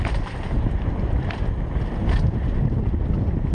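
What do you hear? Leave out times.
Wind rushing over a helmet-mounted camera's microphone on a fast downhill mountain bike run, with tyres on dirt and scattered sharp clicks and knocks from the bike over rocks.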